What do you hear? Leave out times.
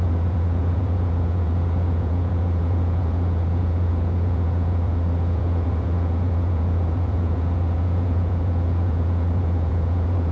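Steady cabin drone of a Cessna Caravan single-engine turboprop in cruise: a strong, even low hum from the propeller with a few fainter steady overtones over a rushing haze.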